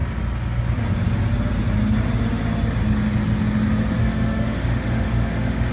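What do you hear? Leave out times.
A crane's engine running steadily.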